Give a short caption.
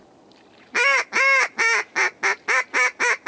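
A duck call blown in a greeting-call series to draw in passing ducks.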